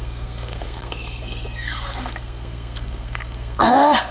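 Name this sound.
dog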